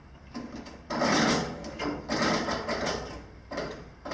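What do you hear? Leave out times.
Metal rattling and clicking from hand work on the jointer's chain drive.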